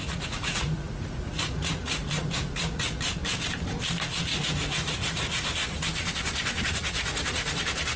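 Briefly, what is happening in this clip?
A toothbrush scrubbing the rusted steel of an antique Bulldog revolver.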